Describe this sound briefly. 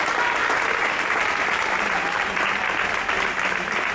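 Theatre audience applauding, many hands clapping together at a steady, even level.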